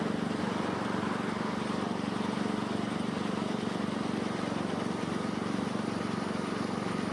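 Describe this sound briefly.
Diesel engines of heavy construction machinery, the cranes at a river work site, running steadily: an even engine hum with no break or change in pitch.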